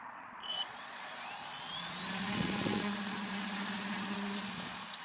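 Electric motor and propeller of a Multiplex Easy Glider RC plane, powered by a two-cell LiPo, starting up about a second in. Its whine rises in pitch as it spools up to full throttle, holds steady, then fades near the end as the plane moves away.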